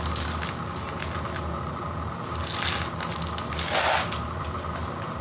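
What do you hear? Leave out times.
A sealed instant rice cup with a foil lid being handled and turned over in the hands: a few short crinkles and scrapes.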